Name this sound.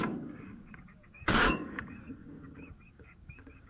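shotgun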